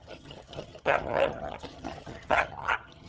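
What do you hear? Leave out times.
Belgian Malinois play-growling and barking in short repeated bursts while tugging at a toy.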